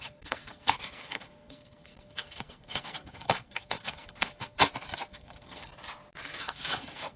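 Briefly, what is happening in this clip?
Paper and card cutouts being handled: irregular rustles, scrapes and light taps as pieces are slid, flipped and set down, with a faint steady hum underneath.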